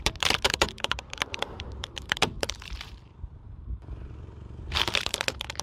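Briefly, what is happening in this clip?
Car tyre rolling over and crushing brittle objects: scattered sharp cracks.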